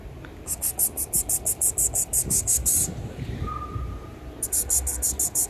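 An insect trilling in two bursts of rapid, evenly spaced high-pitched pulses, about seven a second, the first starting about half a second in and the second near the end, each lasting a little over two seconds.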